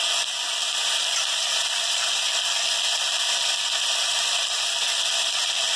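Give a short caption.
Chicken pieces sizzling in oil in a metal pot, a steady hiss.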